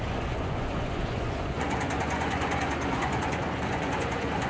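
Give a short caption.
Fishing boat's engine running steadily with a low hum.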